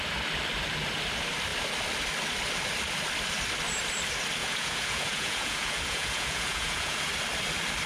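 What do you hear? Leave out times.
Forest brook flowing with a steady, even rush of water.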